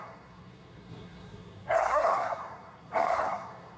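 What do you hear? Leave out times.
A dog barking repeatedly, about nine barks at uneven intervals, some coming in quick pairs.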